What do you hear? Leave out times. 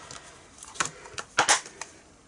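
Clear plastic plates of a Stamparatus stamp-positioning tool being handled and lifted off its base: a scattering of sharp plastic clicks and clacks.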